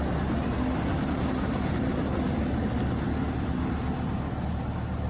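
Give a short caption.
Kubota SVL97-2 compact track loader's diesel engine running steadily as the machine tracks across the site moving dirt and debris with its bucket.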